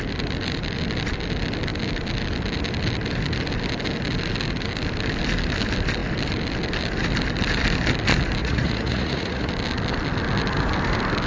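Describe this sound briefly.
Bicycle ride: steady wind rumble on the camera's microphone mixed with tyre and road noise as the bike rolls along, with a few sharp clicks or knocks from bumps spread through.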